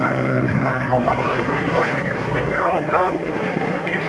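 Boeing Stearman biplane's radial engine droning as it flies past, its pitch falling slightly as it goes by and fading near the end.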